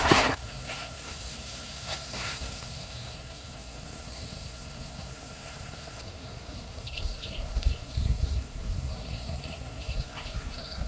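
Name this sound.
plastic sheet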